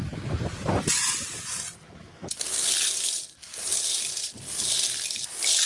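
Dry split chickpeas (chana dal) pouring in a rushing hiss into a steel bowl, in about five separate pours of under a second each with short gaps between. Low rumbling thumps come before the first pour.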